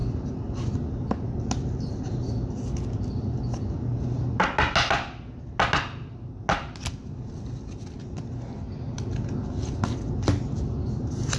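Trading-card pack wrapper being handled and torn open, with a quick run of crinkling crackles about four and a half seconds in, a couple of single snaps after it, and more crinkling near the end over a faint steady hum.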